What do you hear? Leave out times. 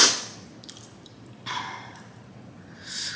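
A woman's sharp, noisy sniffs and breaths, three of them.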